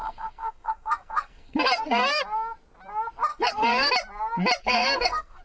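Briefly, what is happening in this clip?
Geese honking and clucking: a rapid run of short clucks and several loud, long rising-and-falling honks, overlapping one another.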